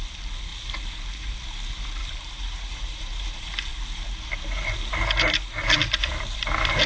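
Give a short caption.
Steady wind rumble on the microphone over water rushing and splashing past the hulls of a Hobie 16 catamaran under sail.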